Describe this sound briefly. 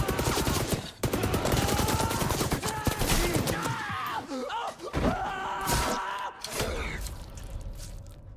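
Sustained automatic gunfire, a dense fusillade of shots.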